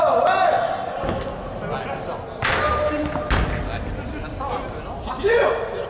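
A football being struck hard twice, about a second apart, the second thud the loudest, with players shouting.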